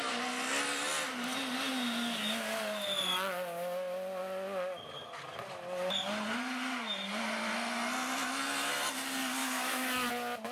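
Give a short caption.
Renault Clio rally car's four-cylinder engine at high revs, the pitch rising and dropping as it changes gear, with a few brief tyre chirps.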